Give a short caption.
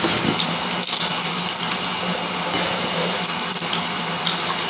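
Close-up eating sounds: wet chewing and lip smacks as fried fish and rice are eaten by hand, with scattered short clicks and smacks. A faint steady hum lies underneath.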